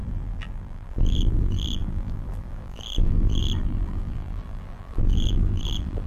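A low rumbling boom that hits suddenly every two seconds and dies away, with a pair of short high cricket-like chirps on each cycle. The pattern repeats exactly, which makes it a looped eerie ambient sound track.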